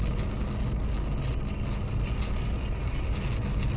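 Steady low rumble of a car on the move, engine and tyre noise heard from inside the cabin.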